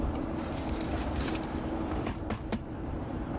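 Road and engine noise inside a moving car's cabin: a steady low rumble with a faint steady hum. Three short clicks or taps come a little past halfway.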